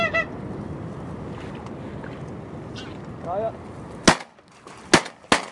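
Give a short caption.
Goose call blown in bursts of rapid honks to bring geese in to the decoys.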